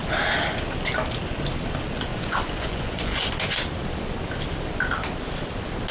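Light scattered clicks and small handling noises over a steady hiss, with one sharper click near the end.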